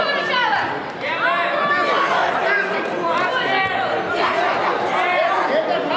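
Several voices shouting and talking over one another in a large sports hall, as coaches and onlookers do during a judo ground fight.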